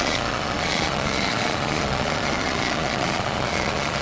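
Pro-Tech bench grinder running with a soft stainless steel wire wheel, a steady motor hum under a scratchy hiss that comes and goes as a piece of cast stone is pressed against the spinning brush to scrub off its red surface.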